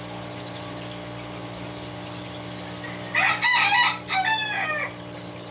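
A rooster crowing once, about three seconds in: a broken call of about two seconds that ends on a falling note, over a steady low hum.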